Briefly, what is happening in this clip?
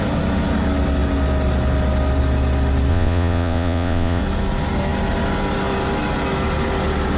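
Vehicle engine running steadily while driving along a rough unpaved haul road, heard from inside the vehicle.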